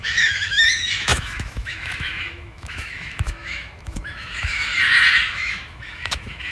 Soundscapes > Nature
Fighting racoons 02/10/2022
Racoons fighting or mating?
animal-sound, night-animal-sound, racoons